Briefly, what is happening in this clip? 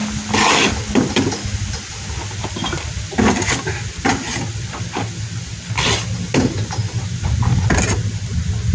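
Stone veneer being set by hand: irregular clinks, taps and scrapes of stone and a tool against stone and mortar.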